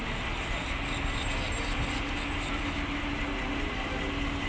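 Heavy diesel tractor-trailer truck running as it hauls a long precast concrete girder at low speed: a steady engine and running noise.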